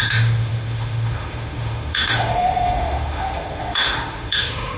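A metal spoon clinking against a small glass bowl and the rim of a non-stick kadhai while oil is spooned into the pan: four or five light clinks spread over several seconds, over a low steady hum.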